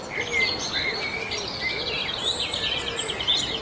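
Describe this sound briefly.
Eurasian siskins twittering and singing, a continuous run of chirps, short sweeps and fast trills.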